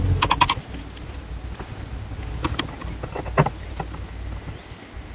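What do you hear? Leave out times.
Light clicks and taps from handling a small workpiece at the bench.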